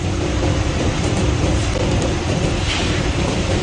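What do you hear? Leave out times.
Steady low rumble of room noise.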